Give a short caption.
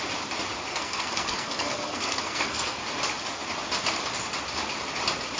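Steady monsoon rain with many separate drops striking close by as sharp ticks over an even hiss.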